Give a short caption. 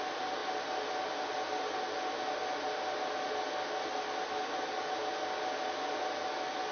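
HP ProLiant DL380 G3 server's cooling fans running steadily: an even whirring rush with a steady whine on top.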